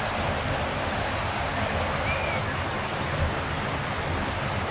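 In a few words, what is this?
forest ambience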